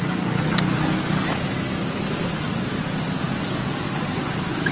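Steady low rumble of outdoor background noise, with a couple of faint clicks.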